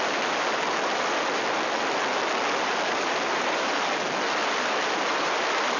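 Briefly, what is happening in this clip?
Loud, steady rush of wind over the camera worn by a wingsuit pilot in fast flight, an unbroken even noise.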